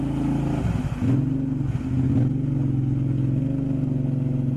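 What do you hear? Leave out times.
Kawasaki Brute Force 750 ATV's V-twin engine with a Muzzy exhaust, revving under load as its 30-inch Silverback mud tires churn through deep water and mud.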